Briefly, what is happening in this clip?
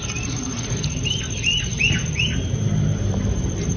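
A steady high insect trill, typical of crickets.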